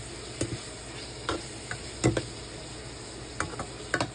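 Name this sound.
frying pan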